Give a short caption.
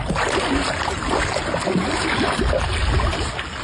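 Irregular water sloshing and splashing from a hooked redfish fighting near the surface, over a low rumble.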